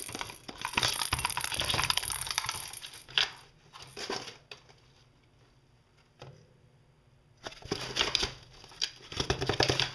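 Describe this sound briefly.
Irregular rustling, scraping and light clicking from cardboard and the wire bars of a rabbit cage being knocked and handled, coming in bursts with a couple of quieter pauses.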